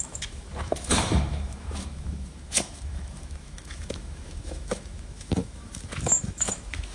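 Russian Blue kittens playing: soft paw scuffles and rustling on plastic-backed floor pads, with scattered light taps. A longer rustling swish comes about a second in, and a sharp tap comes near two and a half seconds in.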